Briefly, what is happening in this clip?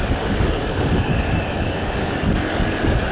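Motorcycle engine running while riding at road speed, with wind buffeting the action-cam microphone in uneven low gusts.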